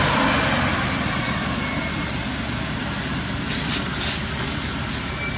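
Steady outdoor background noise: a low rumble under a constant hiss, with a few short, sharp rustles about three and a half to four and a half seconds in.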